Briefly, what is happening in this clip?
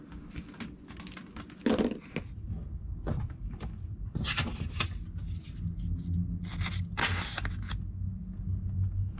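Alligator-clip test leads and wires being handled and clipped together: separate sharp clicks and short scraping rustles.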